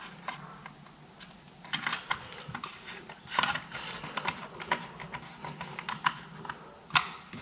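Irregular small clicks and ticks of a hand screwdriver turning T10 Torx screws into a CPAP machine's plastic housing, with one sharper click about six and a half seconds in.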